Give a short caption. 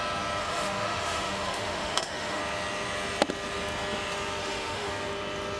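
A steady mechanical drone with several held tones over a background hiss, broken a few times by short sharp clicks.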